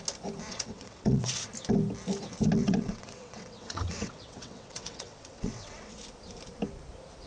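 Handling noise from hands working a motorcycle's handlebars and controls: irregular light clicks and taps, with a cluster of heavier knocks about one and a half to three seconds in.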